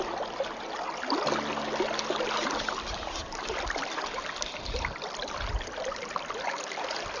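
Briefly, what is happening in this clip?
Moving river water splashing and lapping close by, with scattered small clicks and knocks.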